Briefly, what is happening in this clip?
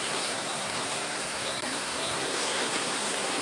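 Shallow rocky stream running steadily over stones, with a few light knocks here and there.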